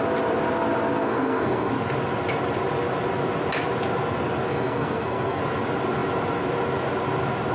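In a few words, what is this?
metal lathe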